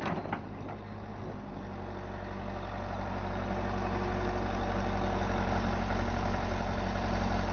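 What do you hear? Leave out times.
Case 580C backhoe's four-cylinder diesel engine running, with a few sharp knocks.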